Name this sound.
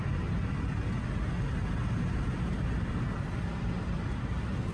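car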